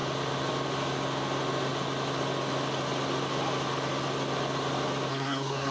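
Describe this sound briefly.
Robinson R44 helicopter in flight, heard from inside the cabin: the steady drone of its six-cylinder piston engine and rotors, with a constant low hum under a wide wash of air noise.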